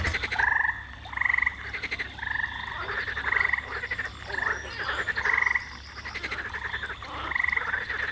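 Frogs croaking in a chorus: short trilled croaks follow one another about once a second, overlapping, with a faint steady high tone underneath.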